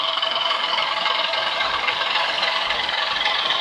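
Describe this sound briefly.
Sound-fitted 00 gauge Class 37 model diesel locomotive, its ESU LokSound decoder playing South West Digital's English Electric V12 diesel engine sound through the model's small speaker. The engine runs steadily while the model moves along the track.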